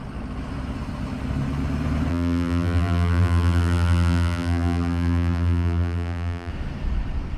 The College of New Jersey, Pennington Road, Ewing Township, NJ, USA - Outside ambience Next to the AIMM Building at TCNJ
Outside ambience, a truck is running next to the student center. Crickets are chirping